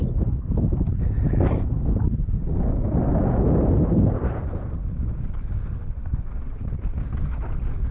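Wind buffeting the microphone of a camera riding a mountain bike down a dirt trail, over the steady rumble and irregular rattle of tyres and bike on rough ground. A louder gust swells about three to four seconds in.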